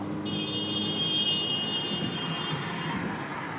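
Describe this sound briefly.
Road traffic noise with engines running steadily.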